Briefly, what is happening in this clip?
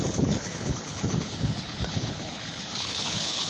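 Drum concrete mixer running, with stone and concrete churning in its rotating drum: a steady rushing noise with occasional knocks.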